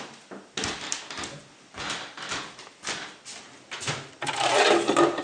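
A series of short rustles and knocks, roughly one a second, that crowd together near the end: things being handled close to the microphone.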